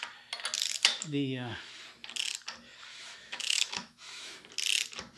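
Socket ratchet clicking in short strokes, about once a second, as it turns the screw of a crank gear installer tool on the crankshaft nose.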